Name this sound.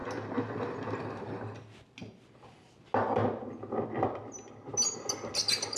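hand wheel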